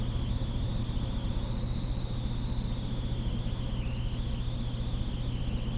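Steady low hum under an even hiss, with a thin high whine that wavers and slowly sinks in pitch; no train is passing.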